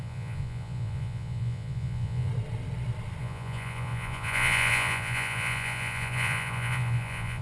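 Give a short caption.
Low steady rumble of a Mercedes-Benz C250 Coupe driving slowly.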